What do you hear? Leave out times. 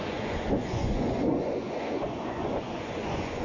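Pressure washer spraying down a tractor.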